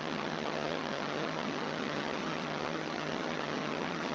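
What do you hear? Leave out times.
Steady rush of water flowing in a mountain stream.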